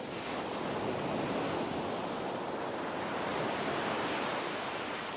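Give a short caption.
Sea surf.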